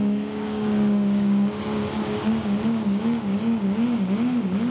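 Dodge Ram's Cummins turbo-diesel at full throttle pulling a weight-transfer sled, a high turbo whistle riding over a steady engine note. About halfway through, the engine note starts wavering quickly up and down, and the sound falls away right at the end.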